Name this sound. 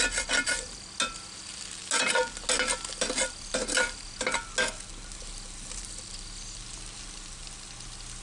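frying pan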